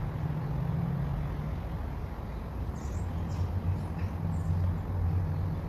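Steady low engine hum, with a few faint bird chirps about halfway through.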